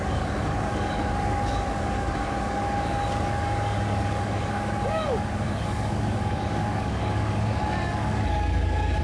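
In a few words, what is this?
truck engine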